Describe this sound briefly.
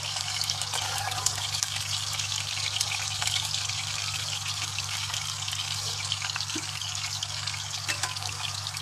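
Green bell pepper pieces sizzling in hot oil in a pan, a steady dense crackle while the pieces are lifted out with a slotted steel spoon.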